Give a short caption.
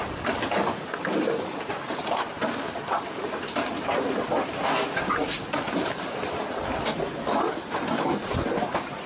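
Asian elephants rummaging with their trunks in plastic baskets of food: irregular rustling, cracking and knocking as the food is stirred and picked out.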